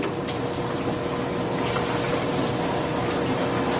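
Steady rush of circulating aquarium water with a constant pump hum.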